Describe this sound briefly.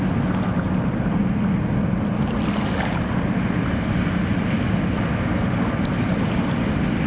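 Inland tanker ship's diesel engine running with a steady low hum as it pushes upstream against the current, over a wash of water and wind noise.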